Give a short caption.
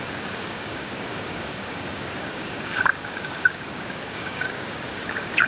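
Water splashing and dripping around a skin-on-frame kayak being paddled.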